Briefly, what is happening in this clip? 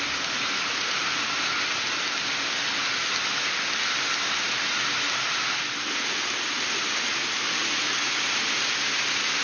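N-scale model trains (an E231 series commuter set and an EF210 locomotive hauling container wagons) running on the layout track: a steady hissing rattle of small wheels on the rails with a faint motor hum.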